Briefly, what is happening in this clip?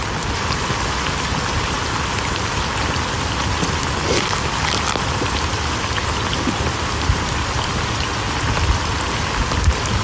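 Food frying in hot fat, a steady sizzle.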